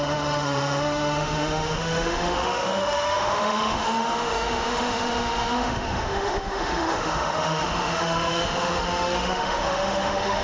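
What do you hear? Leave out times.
Yamaha KT100 two-stroke kart engines running flat out in a race, heard from a camera mounted on one kart.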